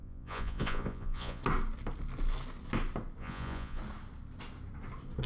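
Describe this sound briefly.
Hockey-card packs and a metal card tin being handled and opened: foil wrappers crinkling and tearing, with scattered sharp clicks and taps as the tin and card stacks are handled.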